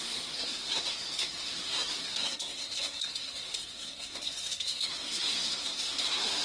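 Rally car on a gravel stage, its engine faint, with many scattered sharp clicks and ticks of gravel and stones striking the car as it slows and turns at a junction.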